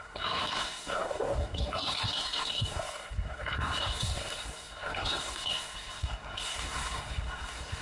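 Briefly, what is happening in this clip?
Wet snails in their shells poured from a bowl into a metal wok, the shells clattering and rattling against the metal and each other amid the splash of the water they carry.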